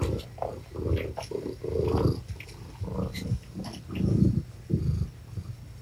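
Kitten purring faintly, in low rumbling spells of about half a second that break off and start again with each breath. A few light clicks are scattered through it.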